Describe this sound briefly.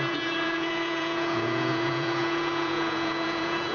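Wood CNC router's motors running with a steady whine and hum.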